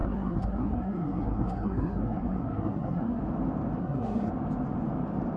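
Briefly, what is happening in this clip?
Steady cabin noise inside a Boeing 767-300ER in flight: engine and airflow noise, a constant low rush with a faint steady hum.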